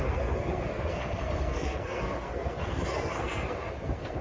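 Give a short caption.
Freight train of autorack cars rolling past.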